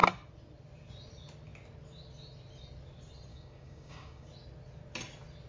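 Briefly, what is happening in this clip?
Coarse sugar spooned into a glass blender jar.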